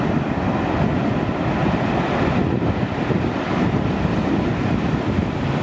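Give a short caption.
Ocean surf breaking and washing up a sandy beach in a steady rush, with wind buffeting the microphone in a low rumble.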